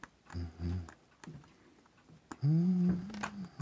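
Light clicks of a steel tool against a Seiko 7A28 watch case as it is worked at, with a man's short low mumble near the start and, from just after halfway, a louder drawn-out wordless hum of effort.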